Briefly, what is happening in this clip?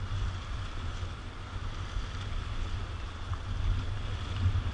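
Wind buffeting the microphone in a constant low rumble, over the steady rush of river water.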